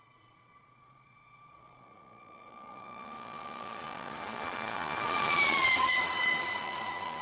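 A steady single-tone siren on a pickup truck speeding past at high speed, with tyre and wind noise swelling as it nears. Its pitch holds a little higher on the approach, then drops to a lower steady tone about six seconds in as the truck passes: the Doppler effect.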